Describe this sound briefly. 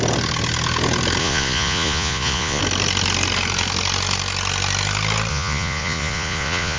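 Ferguson TE-A tractor's four-cylinder petrol engine running steadily under load while pulling a plough.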